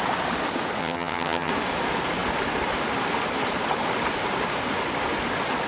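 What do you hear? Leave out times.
Steady, even rush of a small two-tier waterfall, about 7 m high, pouring into its wide plunge pool.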